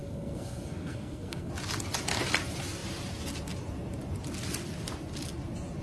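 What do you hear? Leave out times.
Paper rustling and crinkling as bundles of banknotes in their wrappers are picked up and handled, in scattered soft bursts with a few light clicks.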